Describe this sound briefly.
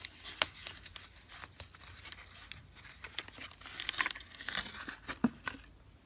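A paper-backed plastic blister pack being torn open and crinkled by hand: scattered crackles and rips.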